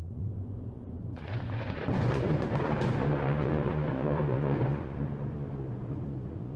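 A long rumble of thunder builds about a second in, crackles at its loudest for a few seconds and then fades, over a steady low drone.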